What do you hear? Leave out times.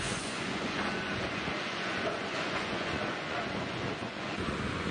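A train running past on the tracks.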